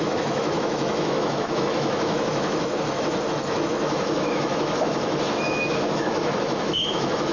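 Steady drone of a fishing trawler's engine and deck machinery, with a few short squeaks in the second half.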